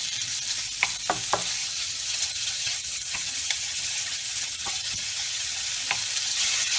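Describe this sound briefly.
Bacon frying with diced onion and peppers in butter in a nonstick frying pan, a steady sizzle that grows a little louder. A wooden spoon stirs through it, with a few sharp knocks against the pan.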